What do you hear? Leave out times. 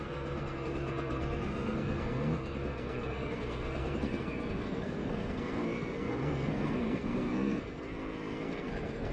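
Small-capacity two-stroke enduro dirt bike engines riding a rough off-road track.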